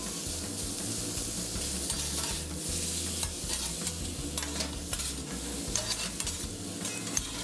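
Venison strips and vegetables sizzling on a steel flat-top griddle, with metal spatulas scraping and clicking against the plate as the stir-fry is turned.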